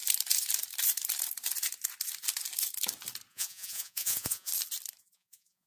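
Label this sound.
card pack wrapper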